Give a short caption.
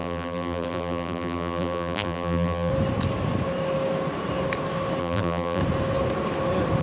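A steady mechanical hum with a faint whine over a low rumble.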